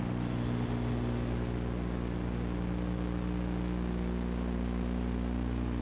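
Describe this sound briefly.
BetaFPV HX115 quadcopter's motors and propellers buzzing in flight, under a heavy steady hiss. The buzz holds level pitches that shift as the throttle changes.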